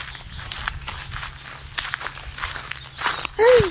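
Footsteps on a gravel path, faint and irregular. Near the end, a woman's brief exclamation.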